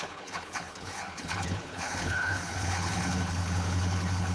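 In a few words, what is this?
truck engine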